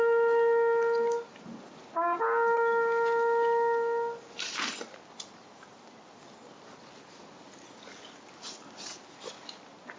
Avenue de la Libération, Peynier, France - commémoration aux volontaires Ukrainiens en 40
Exilés politiques ou réfugiés économiques, quelques milliers de volontaires Ukrainiens s'engagent dans la légion étrangère et se retrouvent à Peynier près de Marseille en 1940.
La municipalité de Peynier, la légion étrangère, l'association des descendants des volontaires Ukrainiens de la légion étrangère se retrouvent chaque année le 2 novembre pour en rappeler le souvenir.
Political exiles or economic refugees, a few thousand Ukrainian volunteers join the foreign legion and meet at Peynier near Marseille in 1940.
The municipality of Peynier, the foreign legion, the association of the descendants of Ukrainian volunteers of the foreign legion meet every year on November 2 to remember the memory.